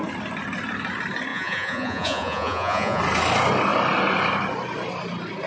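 Swaraj 735 FE tractor's three-cylinder diesel engine running, growing louder for a second or two near the middle as it pulls ahead, with a few sharp clicks.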